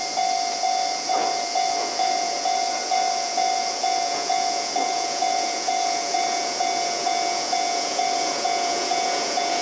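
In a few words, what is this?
crossing bell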